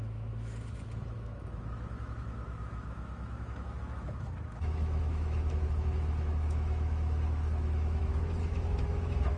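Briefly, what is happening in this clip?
JCB 3DX backhoe loader's diesel engine running as the machine drives along, a steady low drone.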